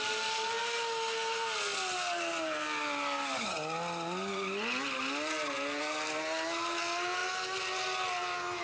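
Sport bike engine held at a steady revving pitch, dipping sharply about three and a half seconds in and climbing back up.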